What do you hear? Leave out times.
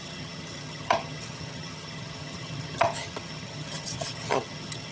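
Kitchen knife cutting cooked pork held down with a fork, each cut ending in a sharp knock.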